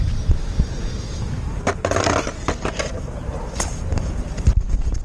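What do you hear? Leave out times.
Skateboard wheels rolling over stone paving, a steady low rumble.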